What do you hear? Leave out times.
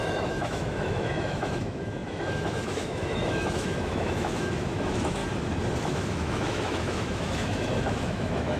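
Double-stack container cars of a freight train rolling past at speed, wheels clicking steadily over the rail joints.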